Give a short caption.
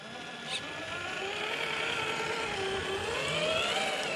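Traxxas TRX-4 RC crawler's electric motor and gears whining, the pitch rising and falling with the throttle as it drives close past.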